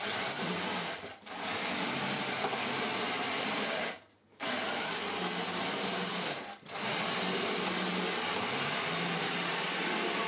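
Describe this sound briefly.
Electric drive motors and gearing of a homemade radio-controlled puppet running steadily as it moves.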